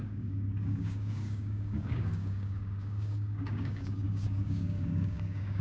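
Farm tractor engine running steadily at a constant speed, a low even hum with no change in pitch.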